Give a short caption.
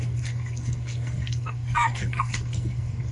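Australian terrier puppies about three and a half weeks old squeaking and whining in scattered bunches of short, high yips.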